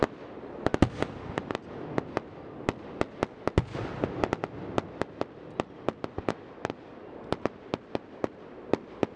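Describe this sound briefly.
Fireworks going off.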